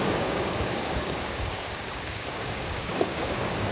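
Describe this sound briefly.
Sea waves breaking and washing up a beach.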